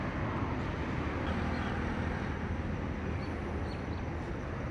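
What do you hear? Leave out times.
Steady outdoor street ambience.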